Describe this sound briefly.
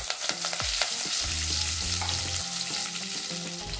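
Fresh curry leaves and dried red chillies sizzling loudly in hot oil, the crackle of a tempering.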